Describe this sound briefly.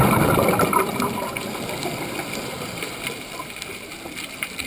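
Scuba diver's regulator exhalations heard underwater.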